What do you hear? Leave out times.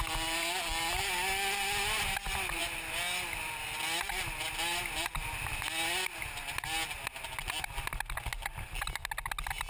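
Motocross dirt bike engine heard from on board, revving hard and easing off again and again.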